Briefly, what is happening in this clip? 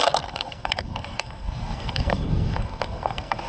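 Footsteps and handling noise close to a body-worn action camera: many sharp clicks and knocks with short rustling bursts as a person walks onto a dock and crouches at its edge.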